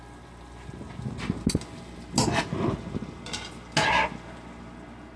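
Metal spoon scooping cooked shaved steak out of a nonstick pan: one sharp clink a little under two seconds in, then several short scrapes against the pan.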